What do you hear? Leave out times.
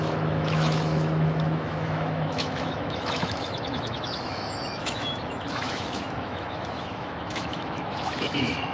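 Oars of a rowboat dipping and pulling through the water.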